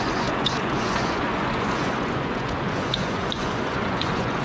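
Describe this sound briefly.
Steady rush of a flowing river, with a few faint high ticks scattered through it.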